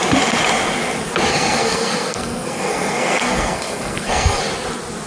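Honeybees buzzing around an opened hive, with a few sharp clicks from hive frames being handled.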